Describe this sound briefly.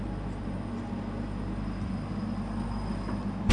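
Laser cutter running with its BOFA fume extraction unit.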